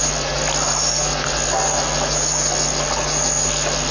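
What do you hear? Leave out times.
Night chorus at a waterhole.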